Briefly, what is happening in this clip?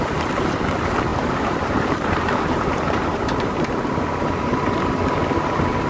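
Vehicle driving along a dirt road, with a steady low rumble of engine and tyres on gravel and a faint steady whine over it.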